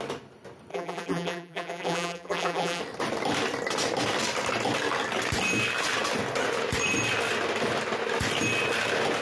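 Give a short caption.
Vintage pachinko machine's rear mechanism running: steel balls clattering and rattling through its ball tray and routing parts in a dense, continuous stream of clicks.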